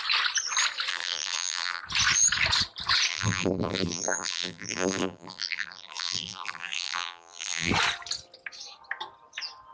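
Water sloshing and splashing in a steel basin in short irregular bursts as hands work in it, with small birds chirping.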